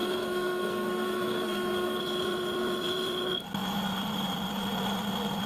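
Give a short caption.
Metal lathe running steadily while a boring tool cuts out the bore of a 2-inch metal suspension boss to take a bearing. The machine's hum changes abruptly a few times.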